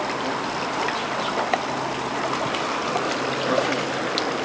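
Steady hiss of lake water lapping against a concrete pier, with a few faint clicks.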